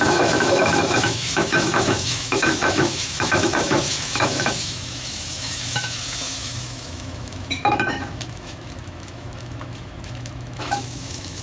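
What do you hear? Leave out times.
Shrimp sizzling in hot oil in a frying pan, a steady high hiss.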